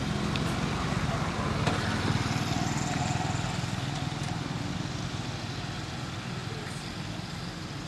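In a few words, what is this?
vehicle engine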